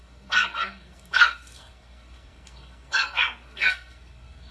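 Small puppy barking: six short, sharp barks in two quick runs of three, the second run starting about three seconds in.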